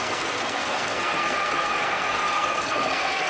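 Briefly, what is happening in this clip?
Krpan vertical hydraulic log splitter running under load.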